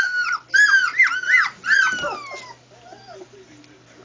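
Two-week-old collie puppy whining in a run of about five high cries. The last cry is the longest and falls in pitch, and after it only faint sounds remain.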